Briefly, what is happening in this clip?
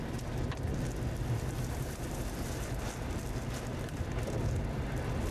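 Strong wind and rain at close range to a tornado: a loud, steady rushing with many sharp patters of drops hitting.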